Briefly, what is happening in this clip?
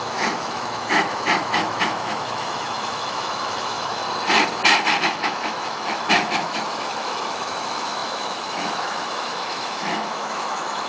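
Steam locomotive working slowly out of a tunnel.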